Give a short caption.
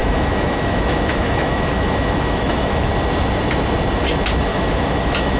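Steady rumbling cabin noise of an airliner in flight on descent, with a faint steady high tone and a few light clicks.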